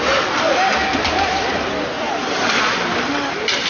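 Ice hockey play at rink level: skate blades scraping and carving on the ice in repeated hissing swells, with a few sharp stick-and-puck clicks near the end, under the voices of players and spectators.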